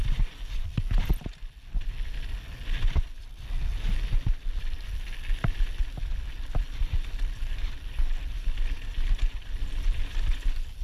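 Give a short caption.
Mountain bike ridden fast down a rough dirt and gravel trail: wind rush on the microphone with tyre noise on loose ground, and frequent sharp rattles and knocks from the bike over bumps.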